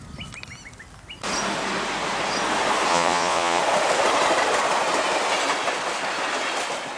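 A few bird chirps, then a diesel railcar passing close by: a loud rush of wheel-on-rail noise with clicks over the rail joints, which fades as the railcar runs away down the line.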